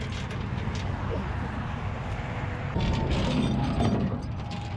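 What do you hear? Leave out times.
Tow truck engine idling steadily.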